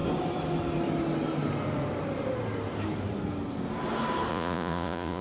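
A vehicle driving along a road: steady engine and road noise, its engine tones slowly falling in pitch. A thin steady whine joins about three and a half seconds in.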